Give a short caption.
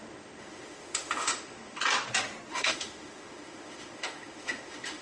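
Irregular plastic clicks, snaps and knocks as the top cover of an HP LaserJet 1320 printer is pried loose and lifted off its metal chassis.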